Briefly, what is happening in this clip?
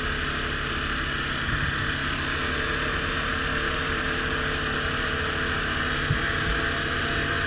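ATV engine running steadily while riding over a dirt field, with wind rumbling on the microphone.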